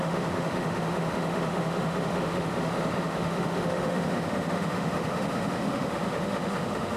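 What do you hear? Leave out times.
A KiwiRail DL class locomotive's MTU 20V4000R43 twenty-cylinder V diesel engine running steadily, heard close up through its open engine-room doors.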